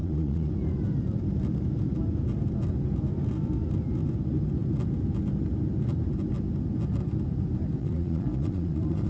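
Steady low roar inside the cabin of a Boeing 777-300ER climbing on its GE90 engines, engine and airflow noise blended into one even rumble.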